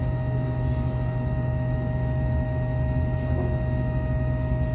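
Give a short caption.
M1A2 Abrams tank's gas turbine running with a steady humming whine of several tones.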